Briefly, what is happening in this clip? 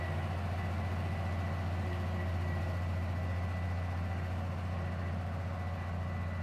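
Komatsu D58P crawler bulldozer's diesel engine running steadily under load as it pushes dirt, a deep even drone with a faint thin high whine over it.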